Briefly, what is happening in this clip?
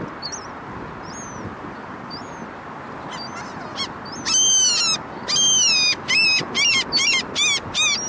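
Gulls calling: bouts of short, high-pitched cries.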